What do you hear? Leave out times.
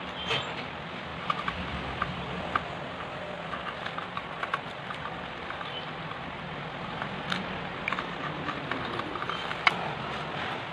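Small, irregular clicks and taps of a pointed tool and fingers working around the plastic frame of an Oppo A3s phone.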